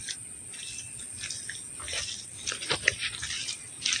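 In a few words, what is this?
footsteps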